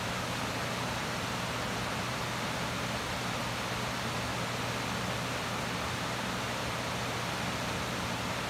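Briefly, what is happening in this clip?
A small waterfall cascading over rock ledges into a pool: a steady, even rush of falling water.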